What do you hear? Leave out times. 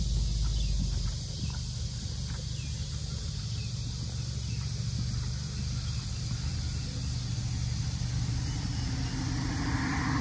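Outdoor ambience.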